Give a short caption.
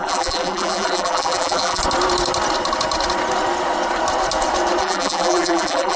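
A kitchen knife cutting raw pork belly on a wooden cutting board.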